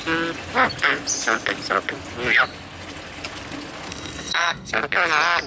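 Crested myna calling on a cue to sing: a run of short whistles, squawks and sliding notes, quieter in the middle, with a louder stretch of chatter near the end.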